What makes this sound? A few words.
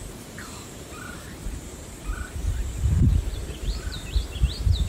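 dog panting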